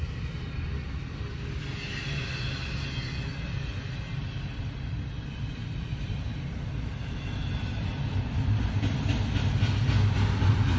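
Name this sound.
freight train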